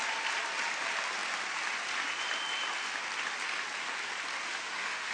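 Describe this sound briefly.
Large audience of seated graduates applauding, a dense steady clapping that slowly fades.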